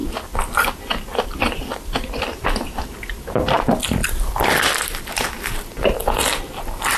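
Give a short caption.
Biting and chewing of crisp croffles (croissant waffles): repeated crackly crunches with chewing in between.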